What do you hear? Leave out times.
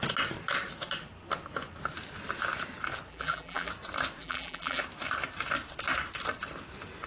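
Small irregular metallic clicks and scrapes of a precision screwdriver turning the screws on the back of a brass mortise lock cylinder, as the cylinder is taken apart.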